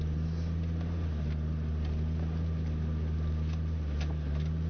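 Off-road 4x4's engine running at steady revs, heard from inside the cabin while it drives slowly along a rutted track. A few short knocks come through, about one and a half seconds in and again near the end.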